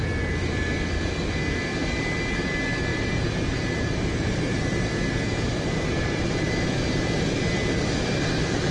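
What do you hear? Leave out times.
Twin Pratt & Whitney JT8D-217A turbofans of a taxiing McDonnell Douglas MD-80-series airliner, a loud jet hiss and rumble with a steady high whine.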